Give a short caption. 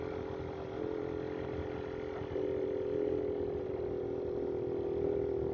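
Motorcycle engine running under way, with wind and road noise.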